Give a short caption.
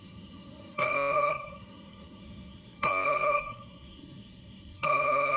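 A phone ringing.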